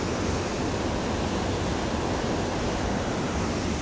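Steady rushing of a whitewater creek in the gorge below, an even unbroken roar of water.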